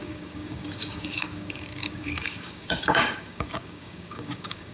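Scissors snipping: scattered light clicks and handling sounds, with a cluster of two or three sharper snips about three seconds in.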